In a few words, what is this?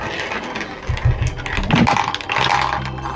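marble run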